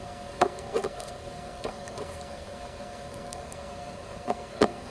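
A steady high hum of two close tones runs throughout. Over it come about five light, sharp clicks of small parts and tools being handled on a laptop's metal keyboard plate, the loudest about two-thirds of a second in and again near the end.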